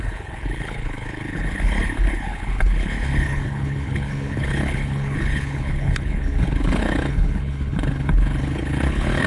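Dirt bike engine heard from the rider's helmet, running at low to moderate revs as it climbs rocky single track, with its pitch rising and falling. There are two sharp knocks as the bike goes over rocks, and it gets louder near the end.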